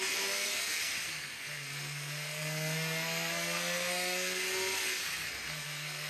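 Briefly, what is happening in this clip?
Nissan 370Z Nismo's 3.7-litre VQ37VHR V6, fitted with a Vortech centrifugal supercharger, making a full-throttle pull on a chassis dyno. The engine note climbs in several steps, dropping back at each shift.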